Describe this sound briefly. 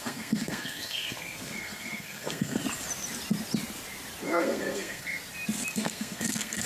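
A puppy scrapes and pats with its paws at a square lid set in the paving, making scattered soft clicks and scratches.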